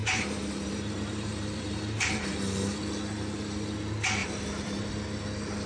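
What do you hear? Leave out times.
Trailer concrete pump pumping concrete up the pipeline.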